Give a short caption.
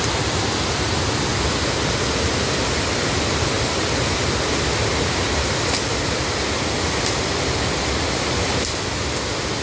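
A river swollen by heavy rain rushing steadily over rapids, heard through the forest. A few faint clicks from footsteps on the trail.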